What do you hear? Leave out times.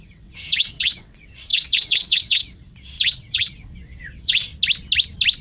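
Bar-winged prinia (ciblek) singing: repeated bursts of rapid, sharp, high chirps, several notes to a burst, with short gaps between bursts.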